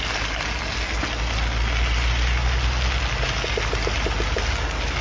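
Small wood fire crackling under a cast-iron Dutch oven, over a steady low rumble, with a run of short soft plops in the middle as tomato passata is poured from a carton into the browned mince and stirred with a wooden spoon.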